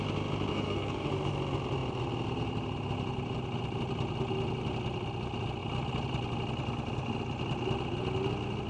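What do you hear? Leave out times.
Snowmobile engine running steadily at low speed.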